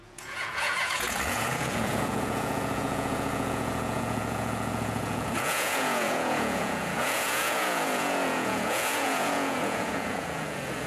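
Mopar 'Hellephant' 426 cubic-inch supercharged Gen 3 HEMI V8 starting up about half a second in and settling to a steady idle, then revved three times, each rev rising and falling in pitch, before dropping back.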